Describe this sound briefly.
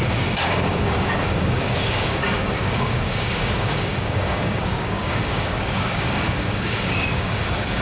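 Freight train of covered hoppers and tank cars rolling slowly past with a steady low rumble and scattered wheel clicks.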